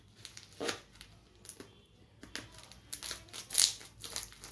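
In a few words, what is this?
packing tape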